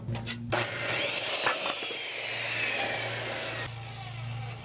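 Corded circular saw crosscutting a pine 2x8 board: the motor's whine climbs as it spins up about a second in, sinks slowly under load through the cut, and stops about four seconds in.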